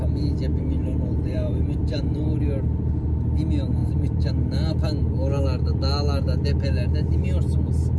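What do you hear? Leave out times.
Lorry's diesel engine droning steadily inside the cab while on the move, with a voice talking now and then over it.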